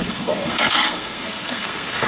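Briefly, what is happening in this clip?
Steel parts of a Woodland Mills HM126 bandsaw sawmill clicking and clanking as they are handled and fitted together during assembly.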